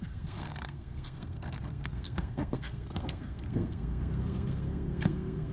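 Styrofoam cooler lid being pressed down and worked onto its box, giving a run of short creaks and squeaks, over a steady low hum.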